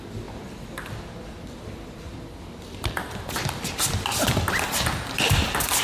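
Table tennis rally: the celluloid ball clicking quickly back and forth off the bats and the table, starting about halfway through after a quiet pause.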